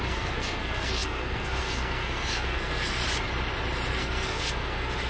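Kenworth T880 dump truck's diesel engine idling with a steady low rumble. Short soft hisses recur about every three-quarters of a second.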